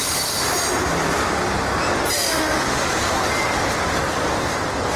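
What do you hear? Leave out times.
Freight train of enclosed autorack cars rolling past.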